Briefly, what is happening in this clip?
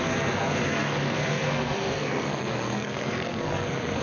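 Several dirt-track stock cars racing laps together, their engines running hard and rising and falling in pitch as they work through the turns.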